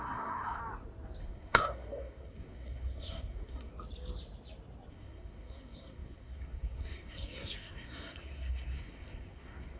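A cat meows once, a single call of about a second, then a sharp click about one and a half seconds in. Faint bird chirps are scattered through the rest.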